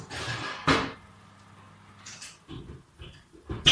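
Kitchen handling sounds: a brief rustle, then a few knocks and clicks of things being moved, with a sharp click near the end.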